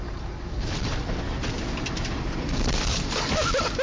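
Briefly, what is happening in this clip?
Snow plow truck running at about 60 mph, heard from inside the cab: a steady engine and road rumble.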